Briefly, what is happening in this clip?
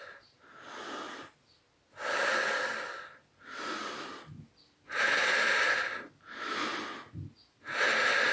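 A man breathing deeply and audibly through the mouth in a steady, continuous rhythm, the sound of a deep belly-breathing exercise: each full breath in is followed straight away by an unforced breath out.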